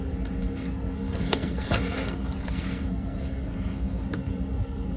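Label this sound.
fishing tackle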